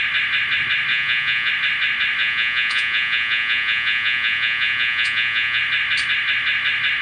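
The sound decoder of an N scale Kato SDP40F model locomotive, a factory-fitted ESU LokSound, playing a diesel engine idling through the model's tiny speaker. It is a thin, tinny, steady pulsing with no bass, with a few faint ticks.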